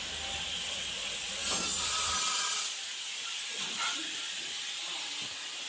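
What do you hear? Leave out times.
Angle grinder cutting steel ceiling furring channels: a harsh high hiss with a faint whine.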